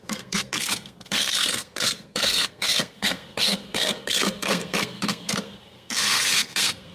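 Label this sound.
frost scraping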